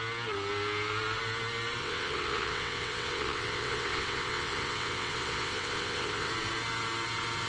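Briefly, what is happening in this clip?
Supersport racing motorcycle engine at racing speed, revving high.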